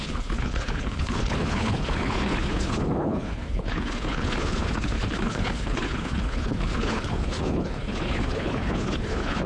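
Wind rushing over the action camera's microphone, mixed with the tyre noise and constant knocks and rattles of a 2020 Rocky Mountain Instinct BC full-suspension mountain bike riding down rough, wet trail. The noise eases briefly about three seconds in.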